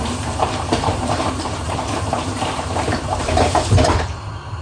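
Dishes, a colander and pots clattering and knocking at a kitchen sink over a steady hiss that stops about four seconds in, with a louder knock just after it.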